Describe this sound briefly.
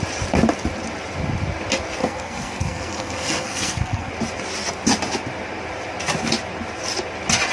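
Cardboard box and plastic wrapping being handled while an air fryer is lifted out.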